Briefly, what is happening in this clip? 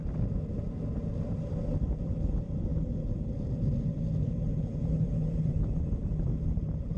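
Steady rush of wind on the microphone and tyre noise from a road bike descending fast on asphalt, with a constant low hum running under it.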